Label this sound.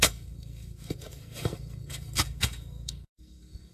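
knocks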